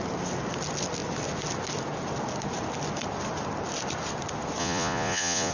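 Fingers rummaging through grass and loose soil in a small dug hole, searching for more coins, making soft rustling with scattered small crackles and clicks. One sharper click comes a little after four and a half seconds in.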